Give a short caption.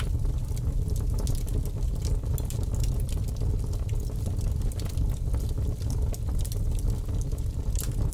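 Wood fire burning, with a steady low rumble and frequent sharp crackles and pops from the burning logs.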